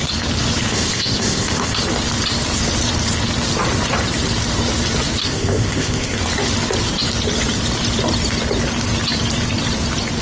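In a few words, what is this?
frying food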